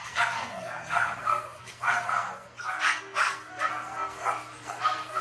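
Several small dogs barking and yipping over one another, about two or three barks a second.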